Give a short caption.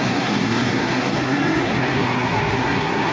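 Road traffic: motorbike and vehicle engines passing in a steady drone, with a low engine hum.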